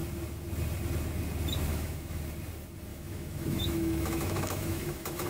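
Elevator car travelling between floors: a low, steady hum with a faint tone that comes and goes and a few small ticks, the hum fading near the end as the car reaches its floor.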